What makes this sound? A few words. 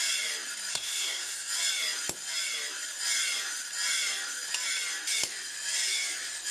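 scraping tool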